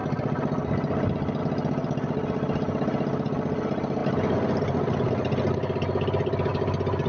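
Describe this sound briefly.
Small engine of a motorized outrigger boat running steadily under way.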